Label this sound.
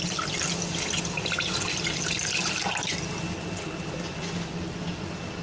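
pouring water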